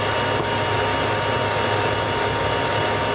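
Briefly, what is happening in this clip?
Steady cabin noise of a Bombardier CRJ-200 climbing through cloud after take-off: the rush of its rear-mounted General Electric CF34 turbofans and the airflow, with a thin steady whine over a low hum.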